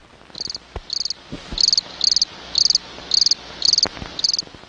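Cricket chirping: short, high trilled chirps repeated evenly about twice a second, with a few faint clicks and pops in the background.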